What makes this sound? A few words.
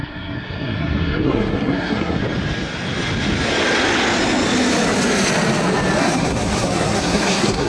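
jet airliner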